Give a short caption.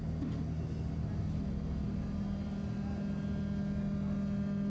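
Interior running noise of a Charleroi light-metro car.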